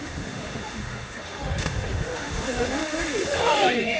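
People talking in the background, with a louder, higher voice near the end, over a low irregular rumble.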